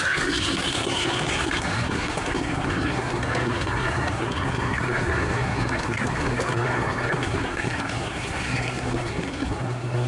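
A thin stream of spring water trickling from a wall spout into a small stone basin, steady and gradually fading away.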